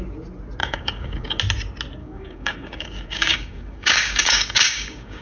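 Glock 43X slide being put back onto the frame: a few light metallic clicks and a short scrape, then three sharp metal clacks in quick succession near the end as the slide is worked on the frame.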